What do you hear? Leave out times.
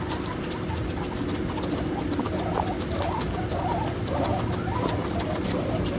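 Guinea pigs eating: faint chewing and rustling through hay and kale.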